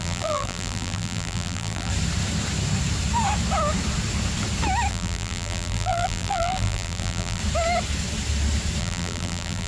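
Nursing baby macaque whimpering: short, high, squeaky calls that rise and fall, about seven of them at irregular intervals, over a low steady rumble.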